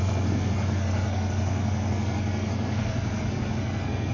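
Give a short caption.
Diesel trains running at a station platform: a steady, loud, low engine hum as a Class 43 High Speed Train pulls away, with a GWR IET standing alongside.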